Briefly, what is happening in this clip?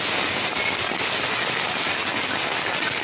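Steady rain falling on wet paved ground: a dense, even hiss with fine patter of drops.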